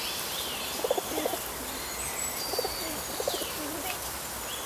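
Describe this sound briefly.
Songbirds chirping and singing in short repeated trilling phrases.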